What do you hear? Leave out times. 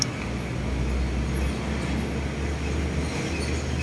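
Steady low rumble of a running vehicle or passing traffic.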